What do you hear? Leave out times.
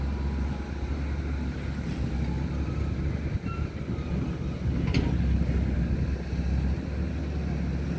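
WAG9HC electric locomotive approaching, a steady low hum and rumble that slowly grows louder.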